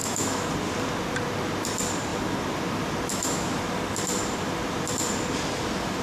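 Computer mouse button clicking as the DVR's on-screen menus are stepped through: five clicks about a second apart, each a quick pair of sharp ticks.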